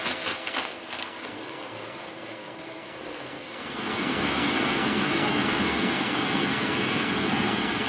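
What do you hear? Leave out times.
Industrial bowl cutter chopping chicken meat for sausage.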